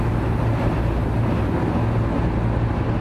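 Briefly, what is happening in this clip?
Passenger ferry's engines droning steadily under way, with the rush of the churning wake, heard from the open stern deck.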